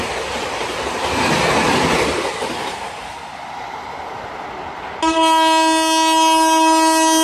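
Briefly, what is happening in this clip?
Indian Railways electric express train passing at speed: a horn blast that drops in pitch as the locomotive goes by.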